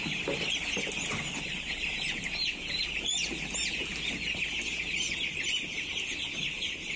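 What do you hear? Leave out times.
A large flock of young chicks cheeping all together: a dense, continuous chorus of short, high peeps.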